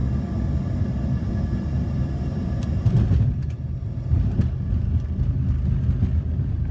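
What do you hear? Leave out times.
Airliner cabin noise heard from a window seat over the wing: a steady jet-engine whine over a deep rumble.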